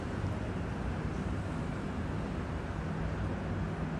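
Steady low rumble of outdoor city background noise, with a faint continuous hum and no distinct events.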